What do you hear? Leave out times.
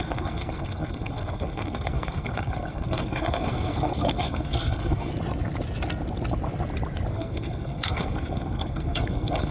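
Liquid bubbling and pouring in a steaming cast-iron cauldron.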